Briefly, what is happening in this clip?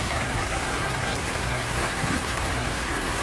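Light rain pattering steadily.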